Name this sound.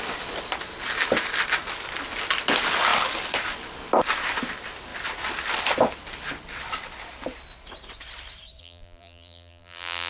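cling film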